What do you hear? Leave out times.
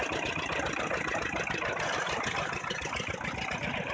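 Single-cylinder diesel engine of a two-wheel walking tractor running, a steady rapid pulsing with some rattle.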